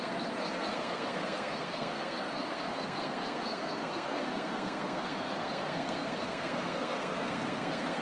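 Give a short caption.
Mountain river rushing steadily over a rocky riffle, with a fast run of faint, high, repeated chirps over most of it.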